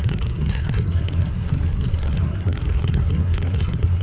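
Robin DR221's piston engine running at low power as the plane taxis on grass, heard inside the cockpit as a steady low drone.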